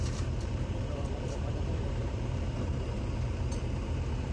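A heavy truck's engine running steadily at low revs, a deep even rumble, with a few faint ticks over it.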